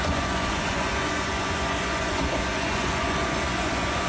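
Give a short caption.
Roomba robot vacuum running, heard from a phone riding on top of it: a steady whir from its motor and brushes with several steady tones, and a few brief knocks.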